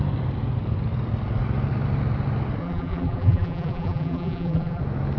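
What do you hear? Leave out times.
Honda ATV engine running steadily as it rides along a gravel road, heard loud from the rider's seat.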